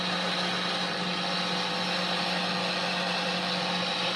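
Steady FM receiver hiss from the HP 8922 radio test set's built-in speaker, its FM demodulator unmuted with no station coming through, over a steady low hum.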